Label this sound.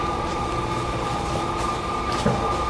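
machinery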